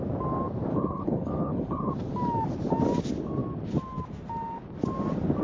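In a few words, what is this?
variometer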